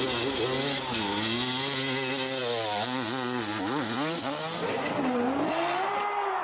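Motorcycle engine revving, its pitch falling and rising repeatedly as the throttle is worked, with a quick warble of short rev changes around the middle.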